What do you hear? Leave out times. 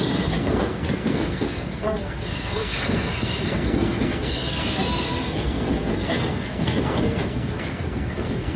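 Freight cars rolling past close by: a steady rumble of steel wheels on rail, with clicks as wheels cross rail joints.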